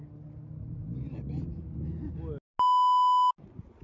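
A loud, steady bleep tone just under a second long, about three seconds in, with the sound cut to silence just before and after it: a bleep edited in over the talk. Before it, voices over a low street background.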